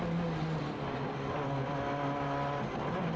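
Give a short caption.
The 500 hp 2.0-litre turbocharged four-cylinder of a Lancia Delta HF Integrale EVO Proto, heard from inside the cabin at race pace. The revs climb hard several times and drop back sharply with quick sequential-gearbox shifts.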